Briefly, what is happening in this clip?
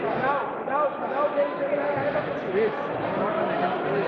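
Several voices talking and calling out over each other, with no single clear speaker standing out.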